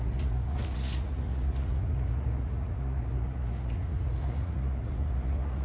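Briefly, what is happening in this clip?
Steady low mechanical hum.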